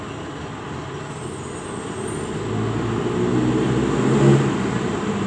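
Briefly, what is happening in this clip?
Steady road traffic noise.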